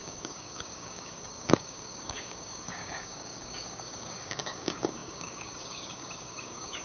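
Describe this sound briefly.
Night insects, crickets, chirring in a steady high-pitched chorus.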